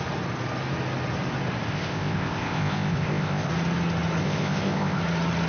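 Duramax diesel engine of a lifted Chevy mud truck on tractor tyres, running at low revs as the truck creeps through mud. Its steady drone steps up a little in pitch about three seconds in and then holds.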